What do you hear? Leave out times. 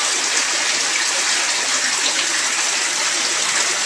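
Water pouring steadily from a pipe into a plastic tub, splashing on the surface.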